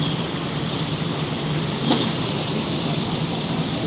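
Steady ambient noise with a low hum and a hiss, and one brief knock about two seconds in.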